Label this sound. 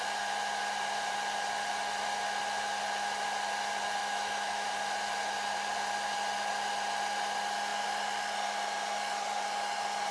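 hair dryer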